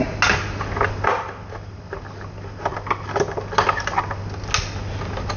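Screwdriver working screws out of the hard plastic underside of a toy vehicle, with scattered light clicks and taps as the plastic body is handled.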